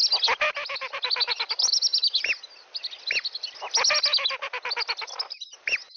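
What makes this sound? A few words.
whistling duck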